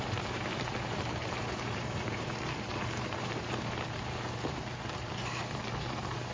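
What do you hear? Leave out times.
Shrimp and bell peppers simmering in sauce in a frying pan, with a steady bubbling sizzle over a low, steady hum.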